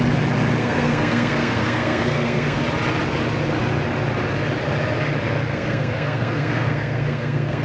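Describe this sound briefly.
Grand Trunk Western EMD SD40 diesel locomotives passing under power, their 16-cylinder two-stroke engines running steadily.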